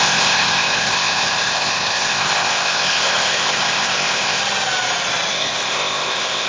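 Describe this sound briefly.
Skil half-inch corded drill motor driving a homemade electric outboard's lower unit, running steadily with a whine.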